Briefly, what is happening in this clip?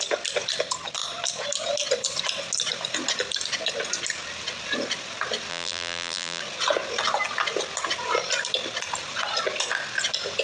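Fingers squeezing and mashing soaked clay-pot pieces in a bowl of muddy water close to a clip-on mic: a constant stream of wet squelches and small crackles.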